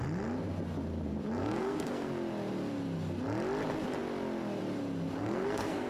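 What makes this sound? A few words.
car engine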